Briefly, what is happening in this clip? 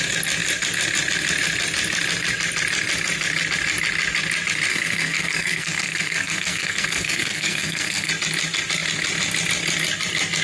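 Small homemade solenoid engine running at a steady speed: a fast, even clicking rattle from the solenoid's plunger and crank on every stroke.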